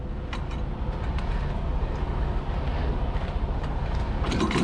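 Diesel semi-truck engine idling steadily, with a few metal clanks from the trailer's landing-gear crank being turned, a cluster of them near the end. The crank is still tight.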